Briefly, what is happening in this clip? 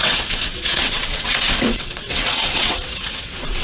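Plastic bubble wrap crinkling and rustling as it is handled and pulled off a wrapped item, with sharp crackles coming and going irregularly.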